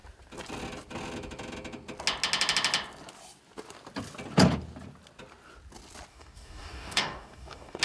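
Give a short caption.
Elk bugle calls practiced on a mouth diaphragm call: a pitched note.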